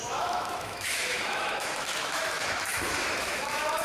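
Sports-hall ambience at a fencing competition: several voices talking at once in the background, with a few short high pings.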